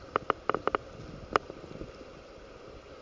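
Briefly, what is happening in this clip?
River water running steadily over a cobble riffle.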